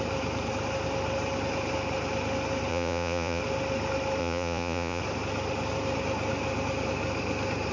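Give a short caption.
Tractor engine running steadily while it drives a saw cotton gin through a PTO shaft and belt-and-pulley drive.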